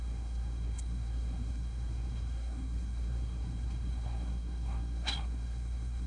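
Very young kittens mewing: a few short, thin mews rising in pitch, about four to five seconds in, the last the loudest, over a steady low hum.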